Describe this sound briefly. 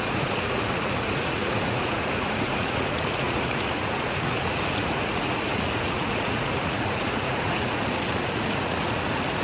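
Flowing water rushing steadily.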